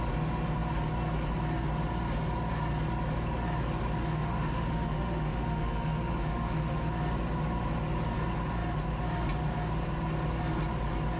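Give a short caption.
Kubota L2501 tractor's three-cylinder diesel engine running steadily under load while pulling a disc harrow through sod, with a couple of light knocks along the way.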